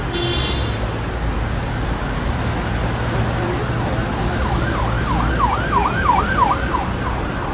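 City street traffic noise, a steady low rumble, with an emergency vehicle siren wailing from about four and a half seconds in, its pitch sweeping up and down quickly, about three times a second.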